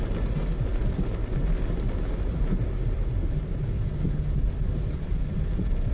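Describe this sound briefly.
Heavy downpour, rain pouring down steadily, with a constant low rumble underneath.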